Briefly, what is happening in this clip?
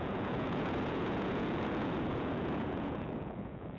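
Airflow rushing over the microphone of a camera mounted on an aircraft in an unpowered glide: a loud, steady rush with no engine note, swelling and easing a few times as the airspeed changes.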